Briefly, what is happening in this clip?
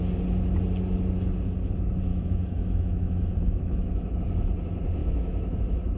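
Truck driving on a snow-covered road, its engine and tyre noise heard from inside the cab as a steady low rumble.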